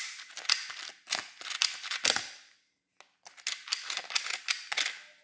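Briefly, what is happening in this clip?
Hard plastic clicking and clattering from a toy handheld mini electric fan and its clear plastic propellers being handled, in short irregular bursts.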